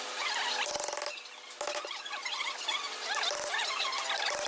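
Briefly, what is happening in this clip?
Wooden mallet striking a steel chisel to chop a mortise into a wooden beam: sharp, irregular knocks, often in quick runs of several blows.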